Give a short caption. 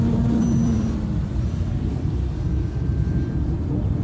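Electric radio-controlled scale Percival Mew Gull, its Rimfire 1.60 brushless motor and propeller, flying past.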